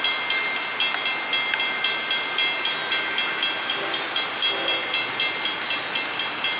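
Railroad grade-crossing warning bell ringing rapidly and evenly, about four strikes a second, each strike a bright metallic ring; the ringing stops at the very end.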